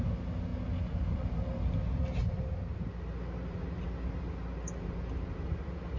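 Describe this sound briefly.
Scattered clicks, clinks and knocks of hand tools and metal parts as a Jeep Cherokee's front shock absorber is fitted to its mounts, over a steady low hum.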